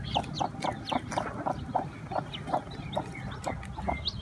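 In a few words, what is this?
chicken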